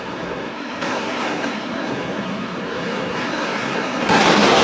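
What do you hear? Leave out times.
Steady rush of wind and sea water past a sailing yacht under way.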